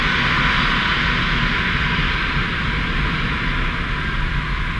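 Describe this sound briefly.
Antonov An-124-100's four Progress D-18T turbofan engines at high thrust on the takeoff roll.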